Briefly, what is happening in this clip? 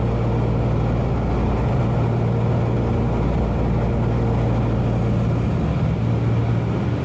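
Steady drone of a Douglas C-47's Pratt & Whitney R-1830 Twin Wasp radial engines and propellers at cruise, heard from inside the cabin: a strong low hum with a constant rushing noise over it.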